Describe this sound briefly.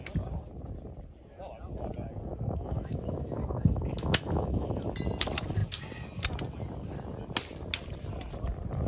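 Rimfire rifle shots fired during a timed course of fire.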